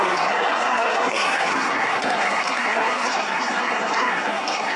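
Steady rush of flowing water, easing slightly over the few seconds, with a few faint high ticks above it.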